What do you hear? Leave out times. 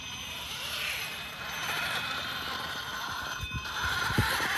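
Castle brushless motor and speed controller of an RC rock crawler (Axial Ryft) whining as it crawls slowly over rock.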